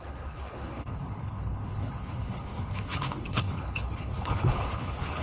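A fishing magnet splashes into a pond with one sharp plop about four and a half seconds in. Before it come a few light clicks and rustles from the rope being handled, over a low wind rumble on the microphone.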